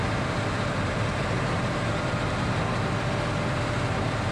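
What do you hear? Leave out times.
A 310 hp John Deere tractor's engine running steadily under load as it pulls a Krone Big Pack 1290 HDP XC large square baler, with the baler working.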